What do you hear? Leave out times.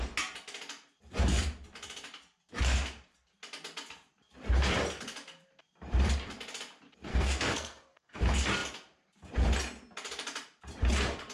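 2001 Yamaha YZ426F four-stroke single being kick-started.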